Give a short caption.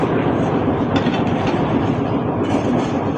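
Construction-site machinery engine running steadily during a concrete slab pour.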